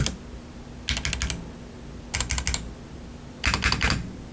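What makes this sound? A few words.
mechanical keyboard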